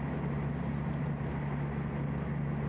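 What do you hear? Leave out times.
Steady running noise heard inside the passenger car of a Taiwan Railways TEMU2000 Puyuma electric multiple unit at speed: a deep, even hum with a rushing noise over it.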